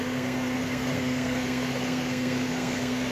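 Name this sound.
tractor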